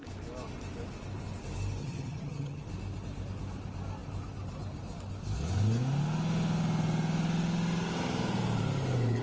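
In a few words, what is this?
car engine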